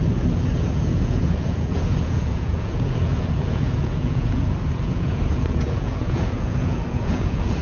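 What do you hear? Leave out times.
Kawasaki R211A subway train running between stations: a loud, steady rumble of wheels on rail with a few faint clicks from the track.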